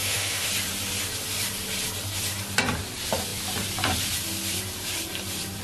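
Raw prawns sizzling in hot coconut oil in a non-stick frying pan, stirred with a wooden spatula. The sizzle is steady, with a sharp knock of the spatula against the pan about two and a half seconds in and a quick cluster of knocks near the end.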